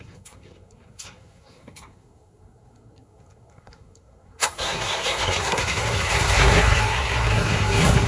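Freightliner FLD 120 semi truck's diesel engine started from the dash push button: a few faint clicks, then about four and a half seconds in the engine cranks, fires and runs, getting louder over the next couple of seconds. It is being started to build air pressure in the truck's air system.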